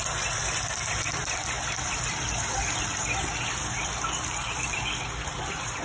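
Fry bread dough frying in hot oil in a skillet: a faint, steady sizzle.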